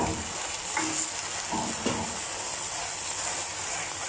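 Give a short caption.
Meat frying in a non-stick pan over a strong gas flame, a steady sizzle, with several short knocks as tongs tap and press against the pan.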